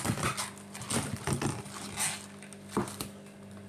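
A head of cabbage being split and its leaves torn apart by hand: a run of crackling snaps over the first couple of seconds, then one sharp snap about three seconds in.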